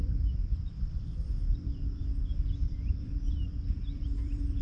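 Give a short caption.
Outdoor ambience: a low rumble of wind on the microphone under a steady high insect drone, with faint scattered bird chirps.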